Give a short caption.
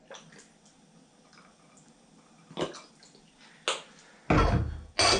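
Small plastic bottle of sweet lime juice being unscrewed: scattered light clicks and crackles of the cap.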